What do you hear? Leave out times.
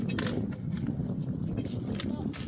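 Footsteps crunching on dry, stony ground with the rustle and snap of brushwood, as sharp clicks over a steady low rumble.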